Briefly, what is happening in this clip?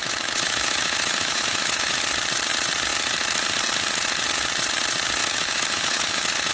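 Canon EOS-1D X Mark II shooting a continuous high-speed burst: mirror and shutter clattering in rapid, even succession without a break.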